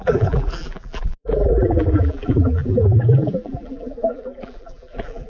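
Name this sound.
underwater bubbles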